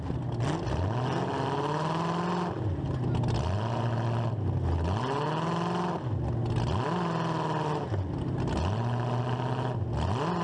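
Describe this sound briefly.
A full-size demolition derby car's engine is revved up and let fall again and again.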